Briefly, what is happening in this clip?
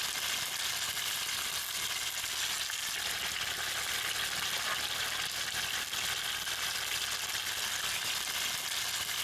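Egg curry gravy simmering and sizzling in a kadai over a wood fire.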